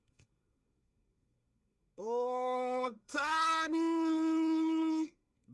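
A man's loud, drawn-out excited yell in two parts, starting about two seconds in: a short cry, then a longer held note of about two seconds. Before it there is only a faint click of cards being handled.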